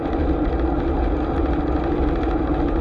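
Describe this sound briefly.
Bicycle riding noise picked up by a GoPro on the bike: steady wind rush and tyre rumble with small rattles and clicks from the bike.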